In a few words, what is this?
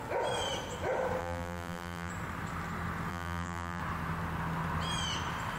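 animal calls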